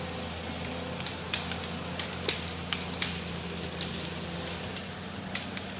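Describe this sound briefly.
SANY SY235C excavator harvester's diesel engine running steadily while its SP 761LF harvesting head fells a pine.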